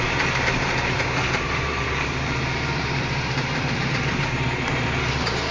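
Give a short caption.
Kubota M8540 tractor's four-cylinder diesel engine, heard from inside the cab, running steadily with the flail mower working behind.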